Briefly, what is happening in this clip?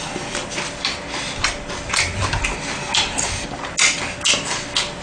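Close-up chewing of a napa cabbage and gwamegi wrap.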